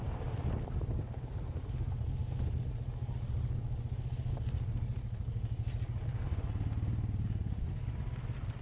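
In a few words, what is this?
vehicle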